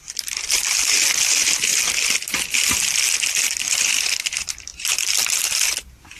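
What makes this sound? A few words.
pool liner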